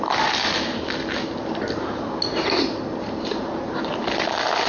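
Crunchy bites into a crusty baguette, its crust crackling. One loud bite comes about half a second in and another near the end, with softer crunching and chewing between them.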